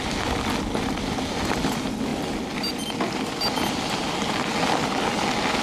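Bicycle tyres rolling over a gravel field track: a steady gritty crackle with small scattered clicks.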